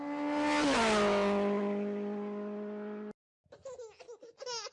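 A vehicle engine sweeping past at speed: it swells, drops in pitch as it passes about a second in, then fades and cuts off abruptly. After a brief silence, quick high-pitched laughing sounds begin near the end.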